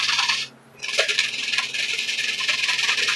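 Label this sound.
sandpaper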